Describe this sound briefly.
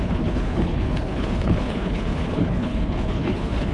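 Heavy rain falling steadily on a car, heard from inside the cabin, with a faint steady hum underneath.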